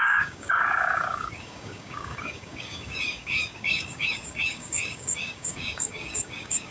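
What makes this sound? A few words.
bird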